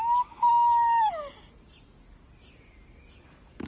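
A human voice imitating a horse's whinny: one long high call lasting about a second and a half, rising, held level, then falling away.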